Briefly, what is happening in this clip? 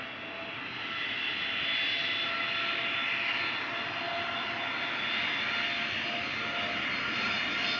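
Boeing 787-8's GEnx-1B turbofans running at takeoff thrust during the takeoff roll: a loud, steady jet noise with several whining tones held at an almost level pitch.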